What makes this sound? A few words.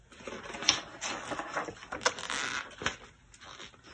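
book pages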